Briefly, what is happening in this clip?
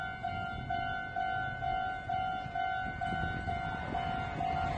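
Japanese railway level-crossing warning bell ringing in steady repeated dings, warning that a train is coming with the barriers down. A low rumble runs underneath.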